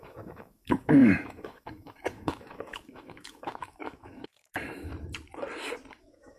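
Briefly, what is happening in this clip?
Close-up crunching and chewing of crispy fried pork belly, a quick string of short crackling bites and chews, with a few brief low vocal sounds falling in pitch from the eater.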